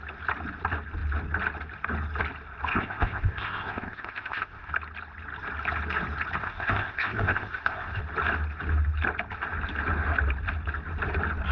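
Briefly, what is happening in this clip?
Water rushing and splashing along a Laser dinghy's hull as it sails fast through choppy water, with irregular slaps of spray. Wind buffets the deck-level microphone in a steady low rumble under it all.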